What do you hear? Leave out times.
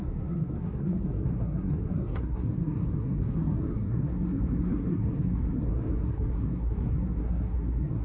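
Steady low road and engine rumble heard from inside the cabin of a car cruising on a highway.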